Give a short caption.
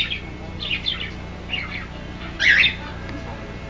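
Parakeets chirping and chattering in quick high-pitched bursts.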